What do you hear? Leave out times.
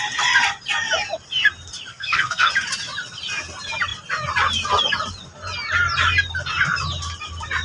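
Backyard chickens clucking continuously.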